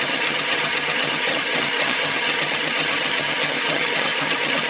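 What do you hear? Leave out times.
Motorized drain-cleaning machine running steadily, its cable working through a kitchen drain line plugged with grease.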